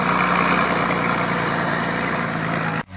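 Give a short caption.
Mercedes-Benz Unimog truck driving through a flooded field: a steady engine drone under the rushing splash of water thrown up by its wheels.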